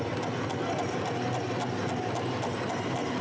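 Loud, continuous din of a crowded indoor arena, with a quick, even beat of clicks running through it.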